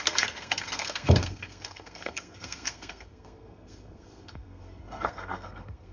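A rapid run of clicks and taps for about three seconds, with a single low thump about a second in, then only faint scattered handling sounds.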